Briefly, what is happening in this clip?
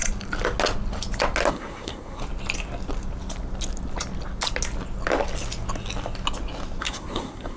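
Close-up chewing and crunching of hard-shell tacos.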